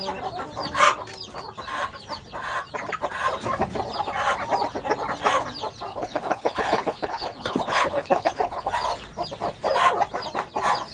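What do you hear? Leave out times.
A flock of hens clucking continually, mixed with many small clicks and scuffles.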